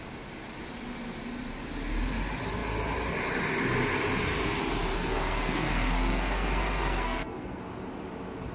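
Articulated Mercedes-Benz shuttle bus running close by, a deep engine rumble with a broad rushing noise. It grows louder about two seconds in, then cuts off suddenly a little after seven seconds, leaving a quieter steady background.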